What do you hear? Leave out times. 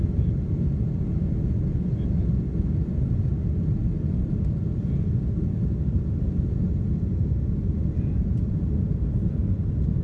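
Airbus A330-200 cabin noise at takeoff power: the jet engines and rushing air make a loud, steady, deep rumble through the takeoff and initial climb.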